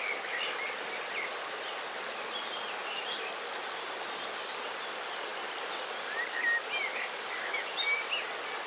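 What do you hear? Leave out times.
Shallow river flowing and rippling steadily over stones and driftwood.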